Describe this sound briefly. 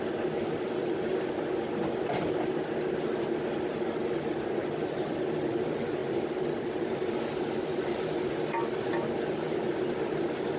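Steady hum of a kitchen exhaust fan.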